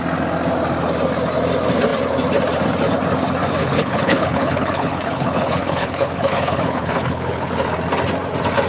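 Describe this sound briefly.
Solis Yanmar 5015 tractor's diesel engine running steadily under load as it pulls a rotary tiller through the field, with scattered brief knocks over the drone.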